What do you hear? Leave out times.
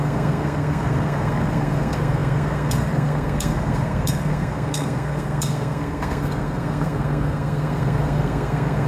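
The engine of a heavy road-paving machine runs steadily at a constant low hum.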